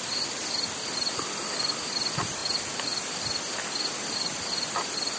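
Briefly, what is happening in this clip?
Insects calling: a steady high-pitched drone.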